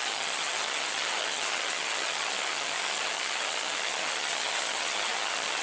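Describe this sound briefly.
Steady rushing of running water, an even hiss with no change throughout.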